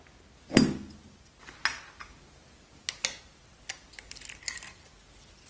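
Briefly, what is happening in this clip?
A small round smiley-face slime container being handled and opened.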